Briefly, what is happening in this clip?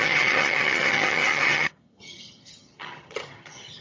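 Green Maspion electric blender running, grinding chillies, shallots and garlic into a spice paste.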